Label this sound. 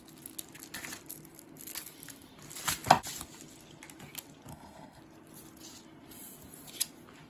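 plastic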